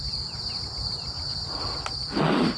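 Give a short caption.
A steady, high insect chorus, like crickets trilling, from the field edge.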